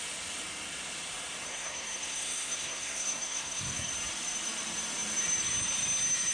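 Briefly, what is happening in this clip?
GNR(I) V Class 4-4-0 compound steam locomotive moving slowly, with a steady hiss of steam escaping at the cylinders that grows louder as it nears.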